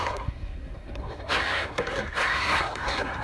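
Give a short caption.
Chickens clucking, with brief whirs from the Huina 1573 RC dump truck's small electric drive motor as it inches forward.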